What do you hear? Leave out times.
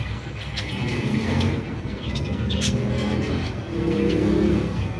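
Budgerigars chirping.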